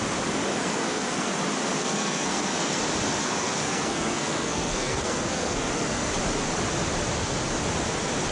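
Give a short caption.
Steady rushing of river water close by.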